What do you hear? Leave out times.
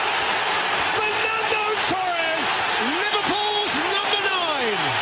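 Football stadium crowd noise: a steady roar with shouts and voices rising and falling over it, and a few sharp claps or knocks.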